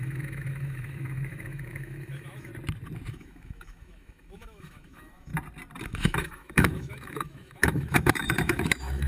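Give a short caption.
A Formula Student race car's engine running steadily at low revs.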